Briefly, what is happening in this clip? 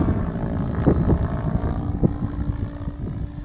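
Mikado Logo 800 Xxtreme electric RC helicopter flying overhead.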